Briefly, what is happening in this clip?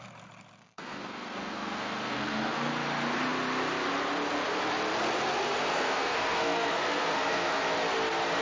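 Racing engines of two-wheel-drive pulling trucks running at full throttle while pulling a sled.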